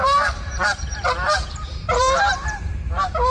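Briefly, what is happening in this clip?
Geese honking in flight overhead: a quick run of repeated short honks.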